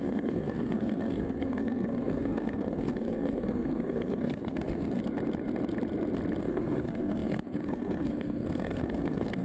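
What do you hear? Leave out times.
Zero FX electric motorcycle on the move: steady wind and road noise, with a low hum that drifts slightly in pitch.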